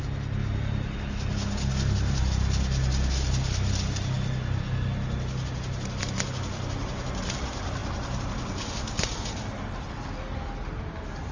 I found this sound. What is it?
The rustling sound is created by shaking dried flowers.